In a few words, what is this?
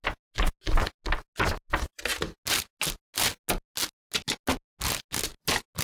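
plastic packaging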